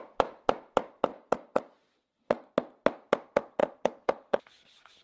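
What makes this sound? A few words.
leather rubbing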